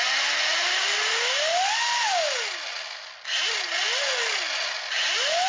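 Brushless motor of a toy-grade 1/8 scale RC car spinning the wheels in the air under throttle: a whine climbs to a peak about two seconds in and falls away, then three shorter throttle blips rise and fall, over a loud rushing noise from the drivetrain. The gears are loud enough that the owner fears they will break.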